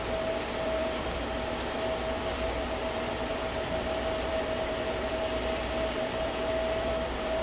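Steady workshop room tone: an even hiss and low hum with a constant mid-pitched whine running under it.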